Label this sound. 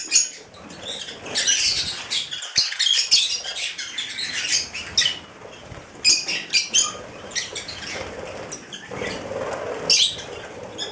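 lovebird wings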